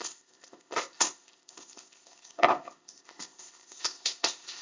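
Plastic packaging crinkling and rustling as it is handled, in short, scattered bursts.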